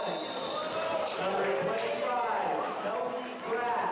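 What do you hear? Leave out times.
A basketball bouncing again and again on a hard concrete court floor, under the chatter and shouts of many voices, echoing in a large hall.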